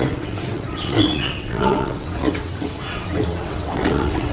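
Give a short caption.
Piglets grunting.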